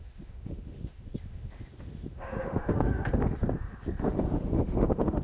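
One long animal call lasting about a second and a half, starting about two seconds in, over clatter and a low rumble.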